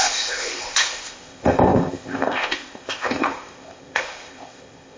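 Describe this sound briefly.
Cordless drill-driver backing out the screws of a laptop's plastic bottom cover in about eight short runs, its motor whirring up in pitch as each run starts and winding down as it stops.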